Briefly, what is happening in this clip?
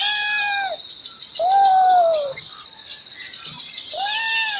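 Kittens mewing.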